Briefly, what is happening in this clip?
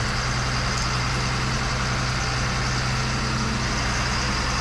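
Fendt 926 Vario's six-cylinder, 6.9-litre diesel engine running steadily, heard from inside the tractor cab.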